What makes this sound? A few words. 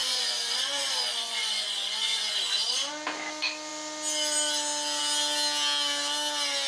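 power tool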